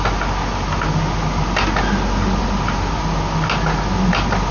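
A few irregularly spaced clicks from a laptop touchpad as the pointer is worked through menus. The sharpest come about two seconds in and near the end.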